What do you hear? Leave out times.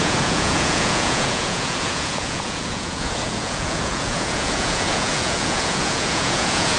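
Heavy storm surf breaking and washing up a sand-and-pebble beach, a loud continuous rush that swells and eases as the waves come in, with wind buffeting the microphone.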